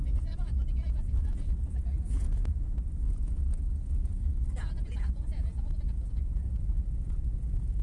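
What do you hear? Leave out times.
Steady low rumble of road and engine noise inside a moving vehicle's cabin.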